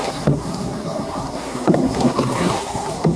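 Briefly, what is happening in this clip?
Kayak paddle strokes in water.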